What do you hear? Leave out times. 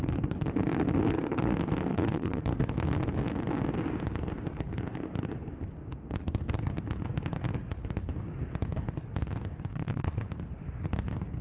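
Fireworks display.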